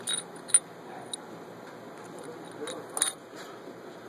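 A few light metallic clicks of small steel hardware being handled at a wheel hub while a pin is fitted through a hole in the stud, the sharpest about three-quarters of a second in and another near the three-second mark.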